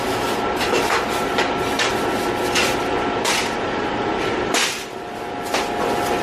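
A long-handled scrub brush knocking and clanking against the bars and tray of a metal wire dog crate as it is scrubbed: a string of sharp metal knocks, the loudest about four and a half seconds in, over a steady hiss.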